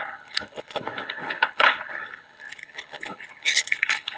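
Hobby knife slitting the plastic shrink wrap on a deck of cards, then the film crinkling and tearing as it is peeled off, in small irregular clicks and rustles with one sharp snap about two seconds in.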